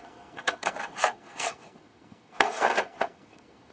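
Metal clinks and scrapes as a stainless windscreen cone and the pot inside it are lifted off a brass alcohol burner and set down on concrete. A quick run of light clinks comes first, and the loudest clatter is about two and a half seconds in.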